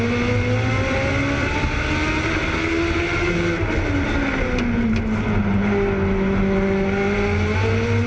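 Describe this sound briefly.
Onboard sound of a Legends race car's Yamaha four-cylinder motorcycle engine at racing speed.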